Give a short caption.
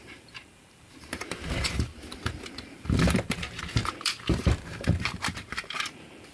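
Hands working the main circuit board and its wiring loose from a portable CRT TV's plastic case.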